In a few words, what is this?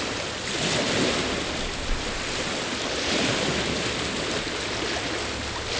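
sea waves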